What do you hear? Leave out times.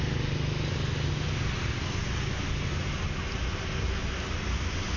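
Steady low rumble of car engines running as a convoy of cars queues and creeps along.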